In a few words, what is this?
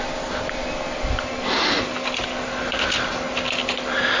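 keyboard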